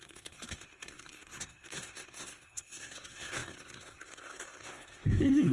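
Aluminium foil crinkling and crumpling as it is wrapped around a catfish. Near the end comes a short, loud vocal sound from a man that steps down in pitch.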